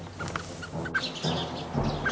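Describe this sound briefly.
Common blackbird alarm calls.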